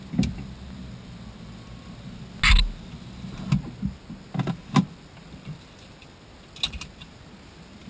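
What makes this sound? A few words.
car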